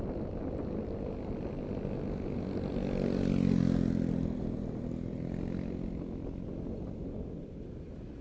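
Wind rumbling on the microphone, with a vehicle engine that swells up and fades away around the middle as it passes by.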